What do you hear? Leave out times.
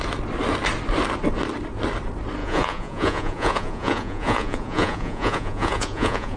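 Chewing on refrozen block ice coated in matcha powder: a continuous run of rapid, sharp crunches and crackles.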